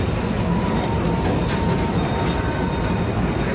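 Narrow-gauge park train, a small steam locomotive pulling open passenger cars, rolling around a curve: a steady rumble of wheels on track with a faint, thin wheel squeal.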